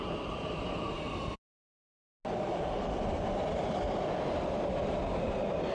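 Oslo metro (T-bane) train running past close by with a steady rolling noise. It cuts off to dead silence for about a second, then a second metro train is heard passing, a little louder.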